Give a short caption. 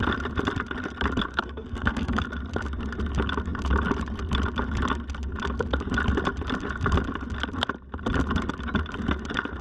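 Mountain bike riding fast down a rough, leaf-covered forest trail: a steady deep rumble of wind and tyres on the ground, with constant rattles and knocks from bumps.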